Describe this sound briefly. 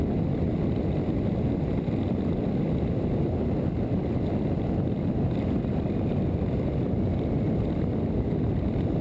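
Motorcycle riding at speed: heavy wind rush on the bike-mounted camera's microphone over the running engine.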